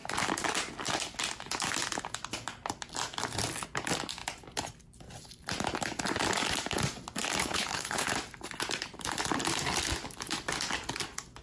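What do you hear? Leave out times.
Plastic and foil packaging of an instant rice noodle pack crinkling and rustling in repeated bursts as it is handled, pulled open and its sachets taken out, with some tearing.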